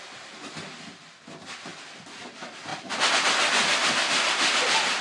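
Rubber balloon rubbing and scraping close to the microphone: a loud, scratchy, rapidly fluttering rub that starts about three seconds in and lasts over two seconds, with fainter rubbing before it.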